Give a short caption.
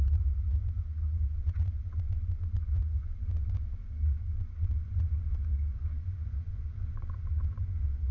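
Toyota's engine and running gear rumbling low and steadily as it drives a dirt and mud off-road trail, heard from a camera mounted on the hood.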